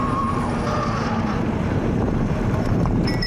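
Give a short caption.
Wind and tyre noise from a bicycle ride.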